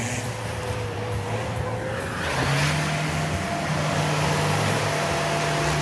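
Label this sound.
vehicle engine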